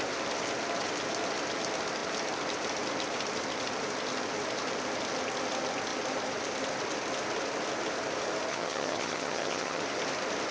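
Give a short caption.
Steady rain falling on foliage and standing water: an even, unbroken hiss with no pauses.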